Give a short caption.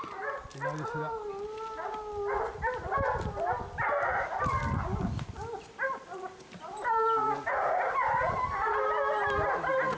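A pack of boar hounds baying in chorus, many overlapping voices, the sign of dogs on a wild boar's trail.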